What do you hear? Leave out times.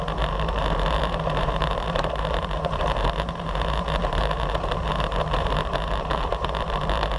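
Steady wind rush over a bicycle-mounted action camera's microphone, mixed with tyre and road noise, while riding at race speed in a group of road bikes.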